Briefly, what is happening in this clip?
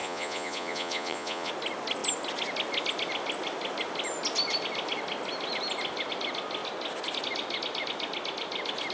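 Forest ambience.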